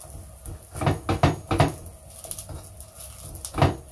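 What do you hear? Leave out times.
Hands patting and pressing a folded square of msemen dough flat on a hot cast-iron griddle.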